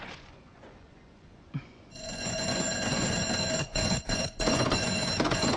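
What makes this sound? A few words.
alarm bell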